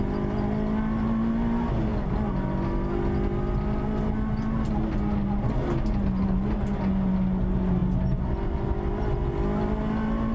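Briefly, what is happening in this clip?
Peugeot 106 S16's 1.6-litre 16-valve four-cylinder rally engine heard from inside the cabin at full throttle, running high and steady.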